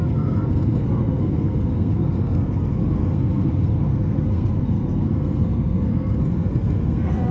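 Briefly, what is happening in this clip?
Loud, steady cabin noise of a Boeing 737 MAX 8 climbing after takeoff: the CFM LEAP-1B engines and airflow, heard from a window seat over the wing, with a steady hum tone over the rumble.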